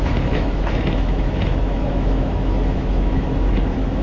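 Steady low rumble of a tow vehicle's engine pulling a bass boat on its trailer slowly forward.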